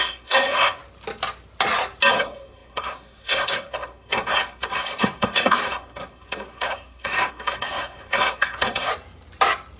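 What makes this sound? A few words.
spoon and pot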